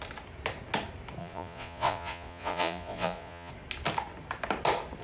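Clear plastic container being pried open and handled, giving irregular sharp clicks and crackles of flexing plastic, with the loudest snap near the end.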